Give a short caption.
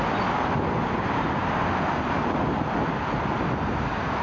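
Steady, rushing roar of a British Airways Boeing 747-400's four jet engines as it lands, mixed with wind and road traffic noise.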